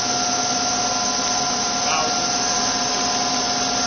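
Daewoo Puma 400 CNC lathe spindle running steadily in high gear: a constant whine over an even machine hiss, with no change in pitch.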